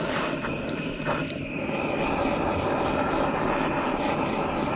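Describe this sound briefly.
Handheld gas torch burning with a steady hiss of the flame as it heats heat-shrink tubing on a pipe fitting.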